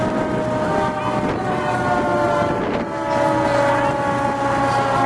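Fire engine air horns sounding together in one long, steady chord of several tones that slowly sags in pitch.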